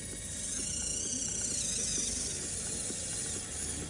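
Electric gear motors of an RC CAT 308 excavator, a non-hydraulic Bruder conversion, whining as it dumps its bucket and swings its arm down. The whine wavers up and down in pitch for a couple of seconds.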